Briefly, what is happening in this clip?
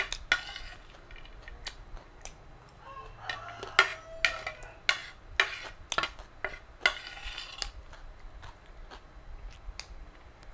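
A metal spoon clicking and scraping against a plate while chatpate is scooped up, in many sharp taps.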